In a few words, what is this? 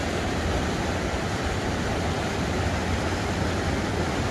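train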